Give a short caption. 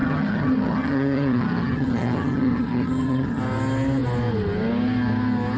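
800 cc two-stroke mountain snowmobile engine running hard through deep powder, its pitch rising and dipping again and again as the throttle is worked.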